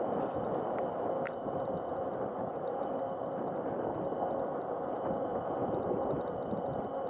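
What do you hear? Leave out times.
Razor MX500 electric mini dirt bike riding at a steady speed: the electric motor and chain drive whir with a steady whine over the rush of wind and tyre noise.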